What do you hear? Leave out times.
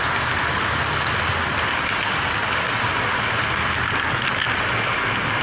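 00 gauge model train running on the layout, heard from a camera riding on it: a steady rolling rumble and hiss with scattered sharp clicks.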